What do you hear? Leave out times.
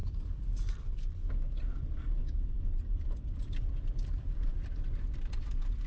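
Car on the move: a steady low rumble of engine and road.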